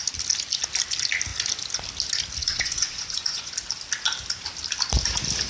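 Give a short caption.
Quick, irregular wet clicks and smacks of nursing puppies suckling at their mother, mixed with the mother dog eating wet food from a bowl.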